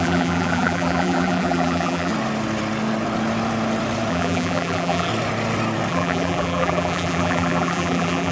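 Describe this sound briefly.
Walk-behind petrol lawn mower running steadily as it is pushed across the lawn, cutting grass.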